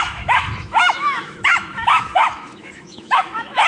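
Small dog barking repeatedly in short, high yaps, about eight of them with a brief pause past the middle, excited barking as it runs the agility course.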